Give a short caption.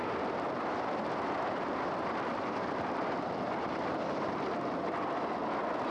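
Trains passing close by on an electrified main line: a freight train hauled by GG-1 electric locomotives and an overtaking Amtrak passenger train make a continuous loud rumble and rush of wheels on rail. It is picked up by a Super 8 movie camera's built-in microphone.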